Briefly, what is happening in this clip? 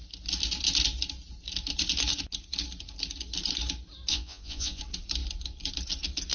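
Small slip roll curling a thin metal strip into a band: a long run of rattly scraping as the rollers turn and the sheet rubs through them.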